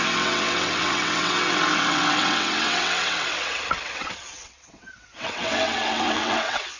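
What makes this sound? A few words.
jigsaw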